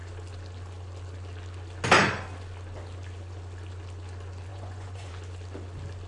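One sharp clatter of metal kitchenware about two seconds in, with a brief ring, over a steady low hum.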